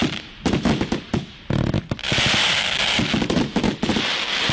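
Fireworks going off in quick succession: a rapid string of sharp, loud reports, with two longer stretches of dense hissing crackle partway through and near the end.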